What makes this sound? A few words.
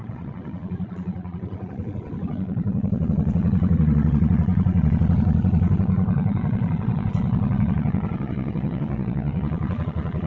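motorcycle exhaust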